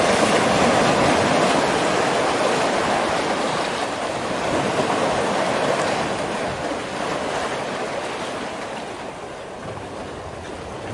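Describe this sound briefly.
Steady rushing wash of water and waves.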